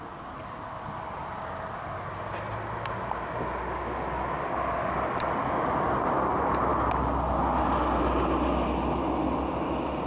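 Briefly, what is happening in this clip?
A road vehicle passing on the mountain road.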